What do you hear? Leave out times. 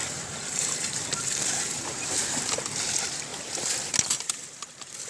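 Floodwater rushing and splashing in a steady, noisy wash.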